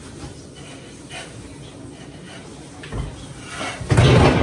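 An over-the-range microwave being lifted against its wall mount and the cabinet above: a knock, quiet shuffling and scraping, then a loud clatter about four seconds in as the microwave lurches forward after catching on something.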